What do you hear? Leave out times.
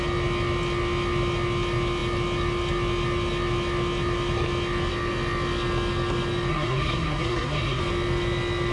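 4-ton outdoor air-conditioning condenser running: compressor and condenser fan giving a steady, unchanging hum with one strong constant tone over a low rumble.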